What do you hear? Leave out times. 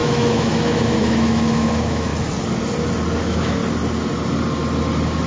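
Bobcat S770 skid-steer loader's diesel engine running steadily as it works with hay bales.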